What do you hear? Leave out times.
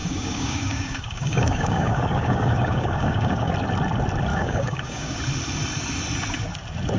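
Scuba diver breathing through a regulator.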